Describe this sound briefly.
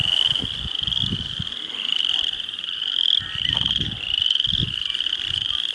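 Dense chorus of frogs.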